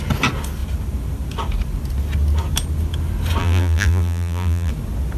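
A handful of small, irregular metallic clicks and taps as a fishing-reel handle and its freshly tightened power knob are handled and a screwdriver is set to the knob, over a low steady hum.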